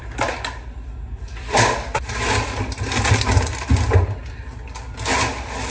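Harley-Davidson V-twin engine idling steadily, kept running to charge a low battery, with clicks and clatter of objects being handled close to the microphone.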